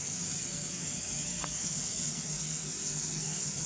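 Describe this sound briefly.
CO2 laser cutting machine running as it cuts MDF: a steady high hiss over a low hum.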